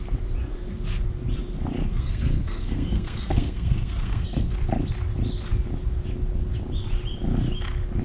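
Cat purring low and close while being stroked, with faint bird chirps now and then and a steady faint hum.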